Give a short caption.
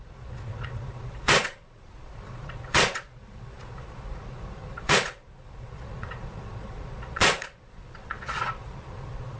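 Taurus PT24/7 airsoft pistol working under trigger pulls.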